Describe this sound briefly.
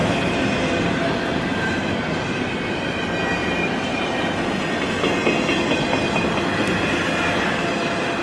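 Double-stack intermodal well cars of a long freight train rolling past. Steel wheels clatter over the rail, with thin high-pitched wheel squeal.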